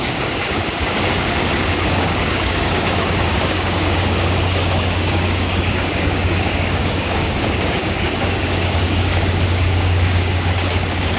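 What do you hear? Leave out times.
Hurricane wind gusting through trees, buffeting the phone's microphone with a heavy rumble.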